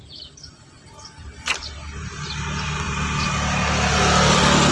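A motor vehicle's engine running, growing steadily louder as it approaches, after a single sharp click about two seconds in.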